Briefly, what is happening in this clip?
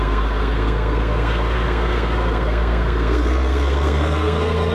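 Ford TW-30 tractor's turbocharged six-cylinder diesel running steadily under load while pulling a New Holland 4860S square baler.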